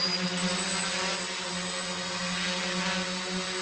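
DJI F450 quadcopter hovering, its four motors and propellers giving a steady, even buzz.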